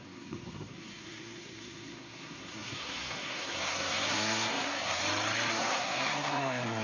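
Mahindra 4x4's engine climbing a steep hill under load: running steadily at first, then louder from about halfway, the revs rising and falling several times with a hiss over it, and dropping away near the end.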